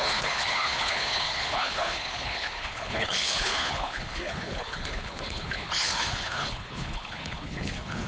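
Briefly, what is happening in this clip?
Wind rumbling on a referee's body-worn microphone on a rugby field, with faint distant voices.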